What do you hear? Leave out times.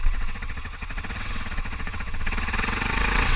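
Yamaha XT660Z Ténéré's single-cylinder engine running as the bike is ridden, picked up by a handlebar-mounted camera.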